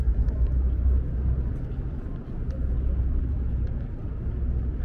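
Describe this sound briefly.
City street ambience on a busy pedestrian sidewalk: a steady low rumble, with passers-by talking.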